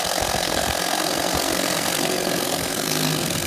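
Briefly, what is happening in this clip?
Cordless drill running steadily as a spade bit bores an exploratory hole through a thin plywood subfloor, throwing out wood chips.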